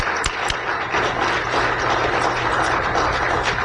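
Audience applauding. In the first second, three loud, evenly spaced claps come from one person clapping close to the microphone.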